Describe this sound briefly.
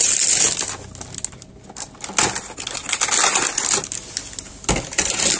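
Plastic cookie wrapping crinkling and rustling as the packet is opened and handled.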